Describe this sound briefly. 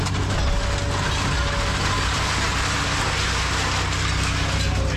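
Diesel engine of a scrap material handler running steadily, heard from inside its cab, with stretches of rough hydraulic and scrap-metal noise as the grapple works the pile.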